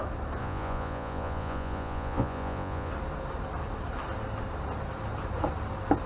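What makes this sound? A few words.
background rumble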